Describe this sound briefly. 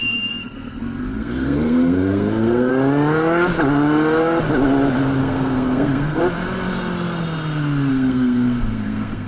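Kawasaki Z800's inline-four engine with a loud exhaust, accelerating through the gears in traffic.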